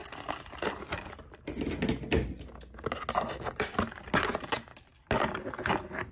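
Plastic packaging tray and cardboard box being handled as an action figure is worked out of its packaging: crinkling plastic with scattered sharp clicks and taps, pausing briefly a little after five seconds.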